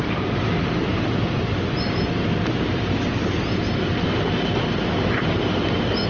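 Steady outdoor rumble and hiss, with a faint low hum under it and a few faint, short high chirps.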